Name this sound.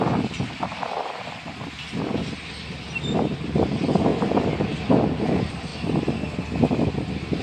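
freight train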